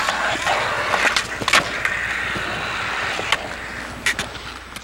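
Skateboard wheels rolling steadily on a concrete bowl, with several sharp clacks from the board; the loudest comes a little under two seconds in. The sound fades out near the end.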